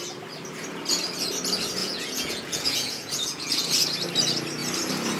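Caged birds chirping, many short high-pitched chirps overlapping.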